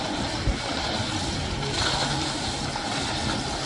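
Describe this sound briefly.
Outboard-powered motorboats running at speed through rough water, engines droning under the rush and splash of the hulls and spray, with the engine pitch shifting as the boats pass.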